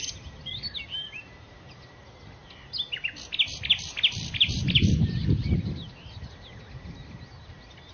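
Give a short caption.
A songbird singing short phrases of fast, repeated, high notes.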